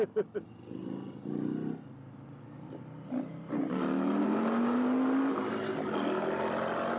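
Indian Chieftain's 126-cubic-inch big-bore Thunderstroke V-twin pulling hard under acceleration about three and a half seconds in, its pitch rising and then holding steady, with wind noise building alongside.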